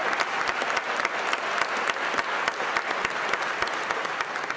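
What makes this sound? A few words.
audience applause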